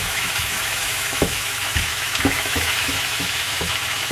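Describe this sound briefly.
Oil sizzling steadily in a non-stick frying pan around a half-fried grouper and chopped tomatoes, while a spatula stirs them and knocks against the pan several times at uneven intervals.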